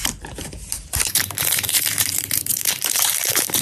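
Foil Pokémon booster-pack wrapper crinkling and tearing as it is pulled open by hand, starting about a second in after a few faint clicks.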